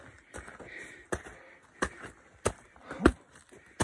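Hiking footsteps on rocky ground and ice: a steady walking rhythm of sharp footfalls, about one every two-thirds of a second.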